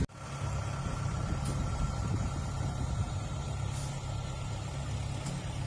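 Kubota DC60 rice combine harvester's diesel engine running steadily with a low, even drone.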